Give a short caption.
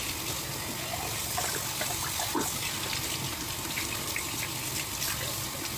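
Kitchen tap running in a steady stream onto a whole raw chicken being rinsed by hand in a sink.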